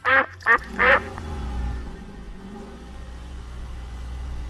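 Ducklings quacking three times in quick succession, then the steady low hum of a toy ride-on truck's electric motor running.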